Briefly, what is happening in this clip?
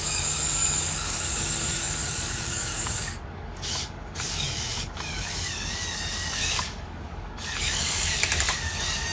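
Electric motors and plastic gear trains of a Mould King 17010 building-block mining dump truck running under remote control: a whirring whine that rises and falls in pitch with the throttle and cuts out briefly several times.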